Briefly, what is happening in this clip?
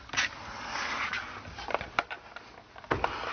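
Handling noises: rustling with scattered knocks and clicks as the diagnostic scan tool's cable and connector are handled at the car's dashboard.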